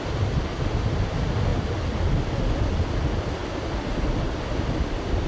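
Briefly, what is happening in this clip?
A rocky mountain river rushing steadily, white water pouring and splashing over boulders.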